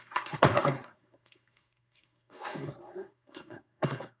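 Knocks and rustling from a Milwaukee Packout fabric tool bag being handled on top of a plastic Packout box: a cluster of thunks in the first second, then a few shorter knocks and rustles.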